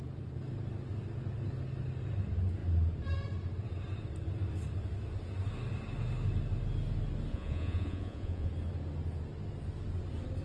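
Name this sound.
rumble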